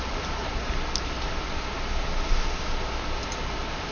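Low steady hiss and room tone, with a faint computer-mouse click about a second in.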